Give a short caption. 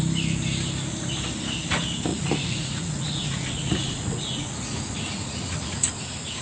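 Outdoor ambience dominated by a steady high-pitched insect drone, over a low hum, with a few short clicks.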